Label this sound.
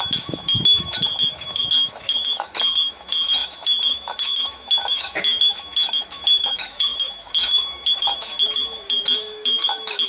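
bell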